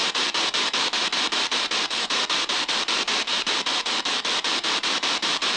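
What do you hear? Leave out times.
Radio static from a ghost box sweeping through the radio band.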